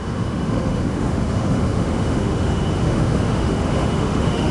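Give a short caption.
Mercedes-Benz GenH2 hydrogen fuel-cell truck driving, with no combustion engine running: a steady low rolling rumble of tyres on the road, with a faint thin high whine.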